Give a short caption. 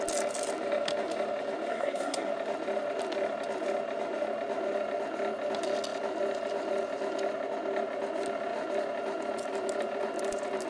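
BLUEROCK MWS-808PMO motorized wire stripper running, its 1 HP electric motor and gear drive giving a steady hum. Stranded THHN copper wire is fed through the cutting channels, with occasional brief scrapes and rattles as the wire goes through.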